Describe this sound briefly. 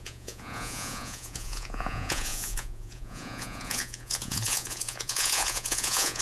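Foil wrappers of Illusions NFL trading-card packs crinkling and tearing as the packs are handled and opened, in irregular rustling bursts with short pauses.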